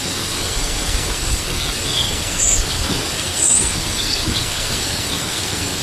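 Steady hiss of rain with a handful of short, high bird chirps over it, the loudest about halfway through.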